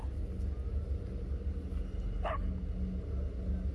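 A dog barks twice at a snake it is facing off with: one short bark at the start and another about two and a half seconds in. A steady low rumble runs underneath.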